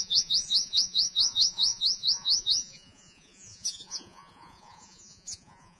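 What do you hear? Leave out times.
White-eye (pleci) singing.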